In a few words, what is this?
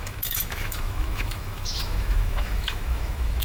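bird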